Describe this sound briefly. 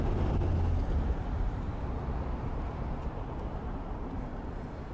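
City road traffic.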